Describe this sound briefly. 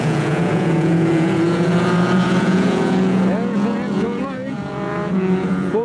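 A pack of speedway sedans on a dirt track accelerating hard from the race start, several engines revving together. Their pitch steps up and rises as the cars gather speed, loud throughout.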